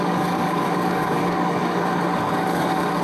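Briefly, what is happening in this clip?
Bench drill press running steadily, its bit drilling out a broken, rusted-in steel bolt.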